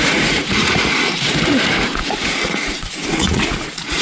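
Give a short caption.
Gloved hands working inside an opened deer carcass during field dressing: irregular wet handling noises and the rustle of long plastic gloves.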